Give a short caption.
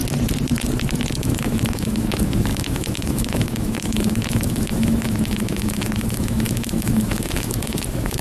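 Wood fire crackling in a fireplace: dense, irregular sharp pops and snaps throughout, over a steady low hum.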